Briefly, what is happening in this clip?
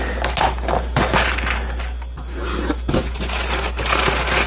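Plastic mailer bag and bubble wrap crinkling and rustling as a small packet is pulled out and handled.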